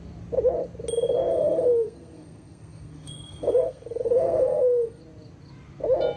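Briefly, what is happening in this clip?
White ringneck dove (puter) cooing over and over.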